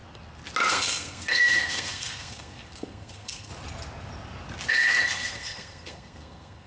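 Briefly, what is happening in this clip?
Metal baseball bats striking baseballs.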